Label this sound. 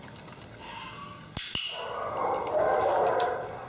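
dog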